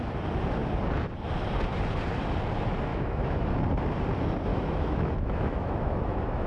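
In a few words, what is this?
wind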